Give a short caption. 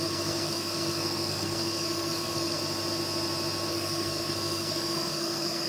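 CNC milling machine cutting metal with an end mill under a flood-coolant spray: a steady whine with several held tones over the hiss of the coolant.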